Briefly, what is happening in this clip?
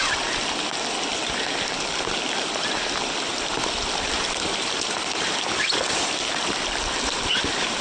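Steady rain falling on the river and the surrounding rocks, a fine even hiss over the flowing water, with scattered close drop ticks.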